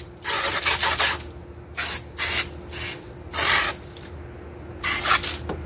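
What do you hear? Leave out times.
Garden hose pistol nozzle squeezed on and off many times, its water jet spattering on a window air conditioner's styrofoam part to rinse it clean.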